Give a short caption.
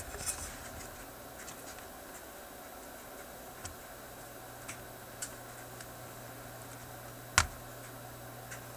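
Soldering gun humming steadily while held on to clear solder from circuit-board holes.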